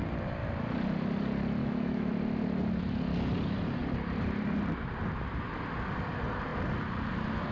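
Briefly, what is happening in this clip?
Steady, loud road and traffic noise heard from a moving e-bike on a town street.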